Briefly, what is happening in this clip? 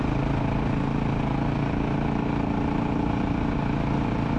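A KTM motorcycle engine running steadily under way.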